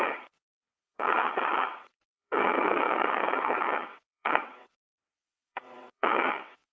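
Radio communication loop keying open and shut over and over: about seven short bursts of hiss with a faint hum, each starting and cutting off abruptly, with dead silence between them and no words heard.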